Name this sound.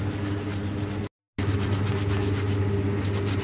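scrubbing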